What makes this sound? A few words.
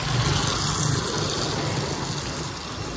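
motorbike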